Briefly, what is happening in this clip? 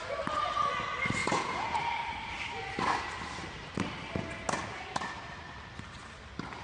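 Tennis balls struck by racquets and bouncing on an indoor hard court during a rally.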